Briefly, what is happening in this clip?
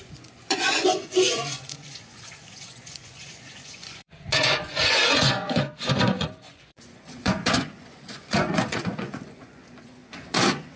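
Metal pots, plates and utensils clattering and clinking in several separate bouts.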